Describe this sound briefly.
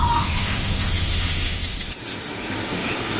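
Outdoor nature ambience: a steady high-pitched insect drone with a few short bird calls.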